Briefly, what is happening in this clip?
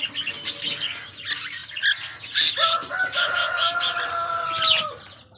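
Budgerigar chicks chirping and squawking while they are handled, with bursts of wing flapping.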